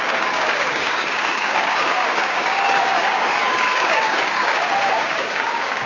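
Large audience applauding, dense steady clapping with voices calling out and cheering above it.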